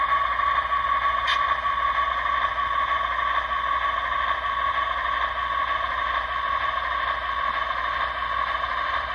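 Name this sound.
model train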